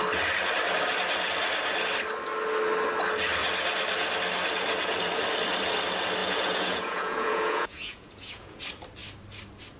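Sieg X2.7L mini milling machine running, its twist drill cutting a counterbore in hot rolled steel, a steady machine sound that eases briefly around two and a half seconds in. It stops abruptly about seven and a half seconds in, followed by a few faint knocks.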